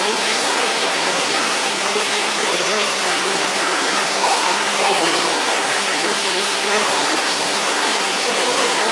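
Steady rushing background noise in an aquarium hall, like running water, with faint, indistinct voices of people in the background.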